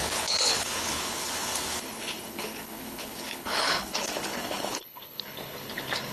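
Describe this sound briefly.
Food sizzling as it fries in a pan, with scrapes and clatters of stirring and tossing.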